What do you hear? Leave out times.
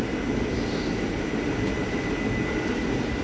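R44 subway car running between stations, heard from inside the car: a steady rumble of wheels on rail with a faint high whine above it.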